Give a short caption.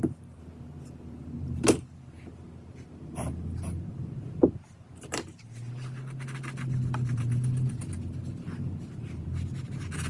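Hands and a small tool scratching and rubbing on leather-hard clay.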